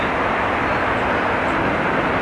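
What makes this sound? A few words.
ambient noise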